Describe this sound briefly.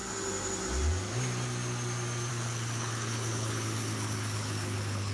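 Turbocharged Honda S2000 four-cylinder engine running at a steady speed.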